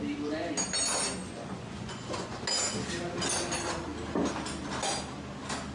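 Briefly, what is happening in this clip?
Metal hand tools and parts clinking and knocking against each other at irregular intervals, about a dozen sharp clanks, during work on a power steering rack and pinion from underneath the vehicle.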